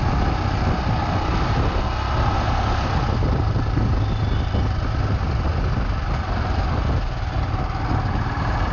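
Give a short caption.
Royal Enfield Himalayan's single-cylinder engine running steadily under way, with wind and road noise on the GoPro's built-in microphone.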